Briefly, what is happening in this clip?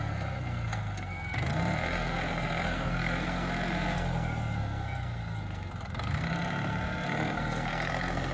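Yanmar F200 compact tractor's diesel engine running while it drives a rotary tiller through the soil.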